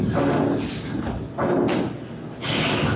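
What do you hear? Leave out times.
Thumps and scuffling footfalls of actors struggling on a stage.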